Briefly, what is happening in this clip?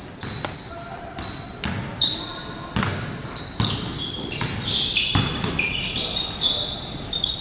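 Basketball game sounds in a large, echoing gym: a ball bouncing on the hardwood floor, sneakers squeaking as players cut, and players shouting to each other.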